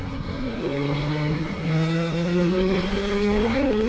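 2022 Yamaha MT-09 SP's inline three-cylinder engine pulling hard, its note rising steadily as the bike accelerates, with a brief flick in pitch near the end. Wind rushes over the rider's microphone.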